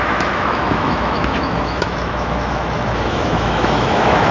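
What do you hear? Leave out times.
Tennis ball struck by rackets and bouncing on a hard court during a baseline rally.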